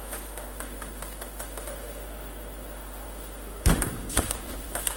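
Table tennis rally: the celluloid ball clicking off rackets and table in a quick, even rhythm, about three strokes a second. About four seconds in comes a much louder knock with a low thump, then a few more quick clicks.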